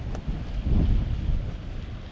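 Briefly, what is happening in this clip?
Wind buffeting the microphone: a gusty low rumble that rises and falls throughout.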